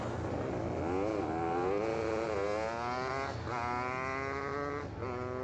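Two drag-racing motorcycles launching off the line, their engines rising steeply in pitch and dropping back at gear changes about three and a half and five seconds in.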